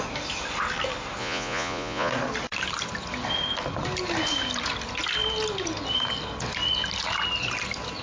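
Water splashing and dripping as chicken blood curds are rinsed by hand in a steel basin, with scattered small splashes and drips.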